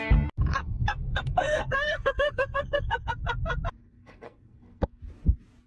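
A fast run of short clucking calls, about four a second, that stops abruptly about four seconds in. A much quieter stretch follows, with a faint steady hum and a few soft clicks.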